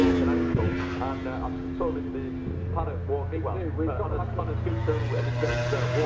Silverstone Circuit, Towcester, UK - british motorcycle grand prix 2021 ... moto grand prix ...
moto grand prix free practice one ... maggotts ... olympus ls 14 integral mics ...